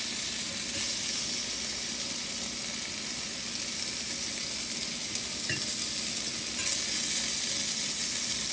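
Asparagus and cherry tomatoes sizzling steadily in a hot cast-iron skillet, with a few light clinks of a fork against the pan about five to seven seconds in.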